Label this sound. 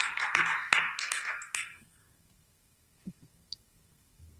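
applause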